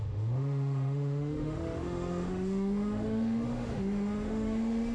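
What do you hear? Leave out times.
Toyota Corolla AE86's twin-cam four-cylinder engine driven hard, heard inside the cabin.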